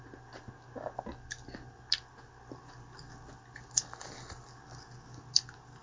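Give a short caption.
Close-up chewing and crunching of vegetable wraps and raw vegetables.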